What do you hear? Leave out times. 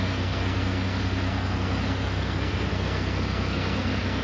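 Triumph 955i Sprint ST's three-cylinder engine idling steadily.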